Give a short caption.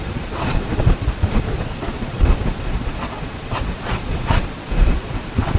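Pastel stick scratching across sanded pastel paper in short, irregularly spaced strokes, a few of them sharper and louder than the rest.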